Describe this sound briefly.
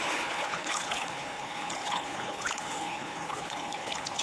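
Pool water lapping and sloshing softly around a dolphin at the surface.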